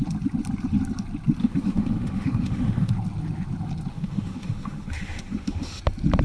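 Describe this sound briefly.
Scuba regulator breathing heard underwater.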